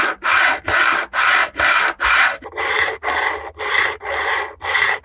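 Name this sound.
sanding block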